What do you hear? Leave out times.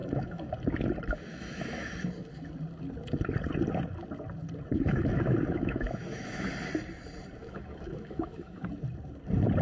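Scuba diver breathing through a regulator, heard underwater: low bubbling surges of exhaled bubbles.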